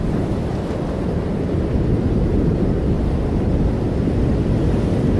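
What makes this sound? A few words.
wind and waves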